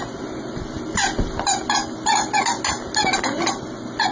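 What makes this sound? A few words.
squeaky toy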